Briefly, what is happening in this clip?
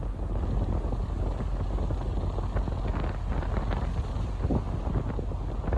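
Strong wind buffeting the phone's microphone in irregular gusts, over the rush of churning, foaming sea along the side of a cruise ship.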